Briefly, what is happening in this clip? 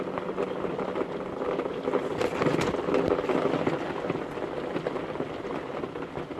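Heavy rain falling steadily on a window pane and a garden.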